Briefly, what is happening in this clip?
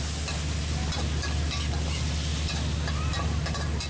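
Shrimp, squid and basil sizzling in a steel wok while a metal spatula scrapes and clacks against the pan in quick, irregular strokes, over a steady low hum.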